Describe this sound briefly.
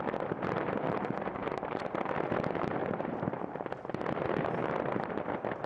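Aerial fireworks barrage: many shells bursting at once, making a dense, unbroken run of overlapping bangs and crackling.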